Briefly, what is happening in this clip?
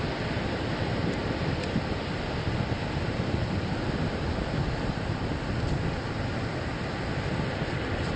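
Surf breaking and washing up the beach, mixed with wind on the phone's microphone, a steady rushing noise.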